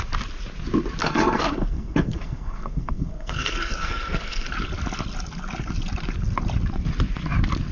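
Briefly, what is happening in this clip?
Boiled rice being ladled out of a pot of boiling water into a plastic colander: water sloshing, draining and dripping back into the pot, with sharp knocks of the ladle against the pot now and then.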